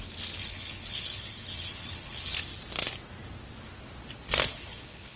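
Fidget spinner spinning in fingertips, its bearing giving a faint high whir for the first couple of seconds that then fades. Three sharp clicks follow, about two and a half, three and four and a half seconds in.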